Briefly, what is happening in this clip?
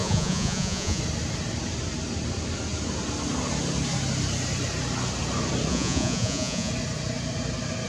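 Steady low rumble of road traffic, swelling and easing as vehicles pass, with faint voices.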